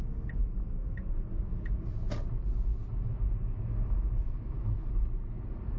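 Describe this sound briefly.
Car driving on city streets, a steady low rumble of road and engine noise.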